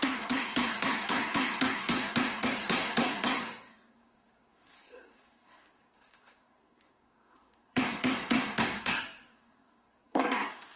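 Hammer striking the handle of a screwdriver held against a coconut, driving it into the shell: a rapid run of sharp blows, about four or five a second for some four seconds. After a pause comes a shorter run of about five blows, then one more blow near the end.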